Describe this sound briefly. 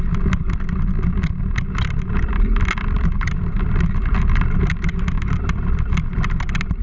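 Bike rolling fast over a dirt trail: a steady low rumble of tyres and wind, with frequent rattles and knocks from bumps in the ground.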